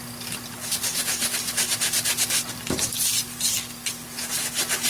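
A small sponge dabbing and rubbing ink onto the edges of die-cut paper: a faint, quick, irregular run of soft scuffs, with one slightly sharper tap about three seconds in.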